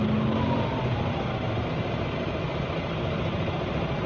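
Honda Lead 110 scooter's single-cylinder four-stroke engine dropping from raised revs back to idle in the first second or so, then idling steadily, with a slight rise in revs near the end.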